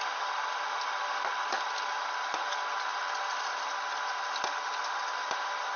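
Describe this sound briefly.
A bamboo wok brush scrubbing a hot, steaming wok with water: scraping and knocking against the iron.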